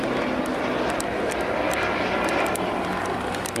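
Helicopter flying low overhead: steady turbine and rotor noise with a low hum.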